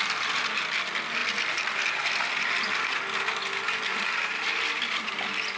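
Battery-powered plastic toy trains running on plastic track: the small geared motors and wheels make a steady, dense clicking rattle.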